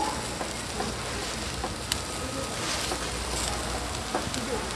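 Skewered abalone and turban shells sizzling on a flat steel griddle: a steady frying hiss, with a couple of sharp clicks about two and three seconds in.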